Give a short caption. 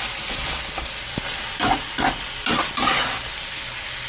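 Roast chicken pieces in paksiw sauce sizzling in a frying pan, growing slowly quieter as the flame is turned down.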